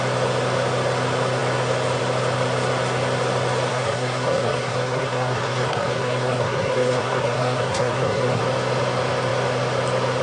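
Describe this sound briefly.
A steady low machine hum.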